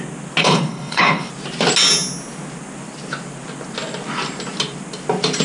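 Metal parts and tools clanking: three sharp strikes within the first two seconds, the third ringing briefly, then a few light taps and clicks.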